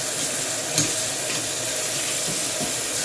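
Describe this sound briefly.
Tap water running steadily into a sink.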